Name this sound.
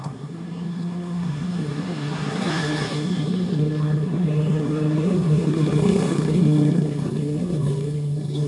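vehicle engine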